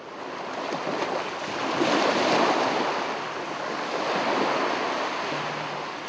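Ocean surf washing and breaking, swelling to its loudest about two and a half seconds in and then slowly easing off.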